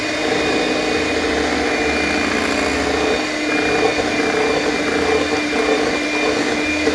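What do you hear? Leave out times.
Electric hand mixer running steadily at one speed, its beaters in a glass bowl beating cake batter as the dry flour mixture is added, with a steady motor whine.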